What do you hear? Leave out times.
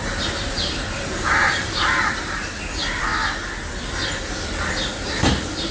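Crows cawing, a few calls at a time, over steady chirping of small birds.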